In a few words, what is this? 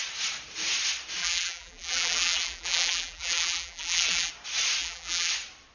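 brush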